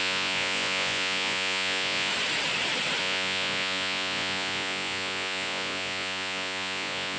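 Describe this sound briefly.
Steady rushing of a waterfall about ten metres high.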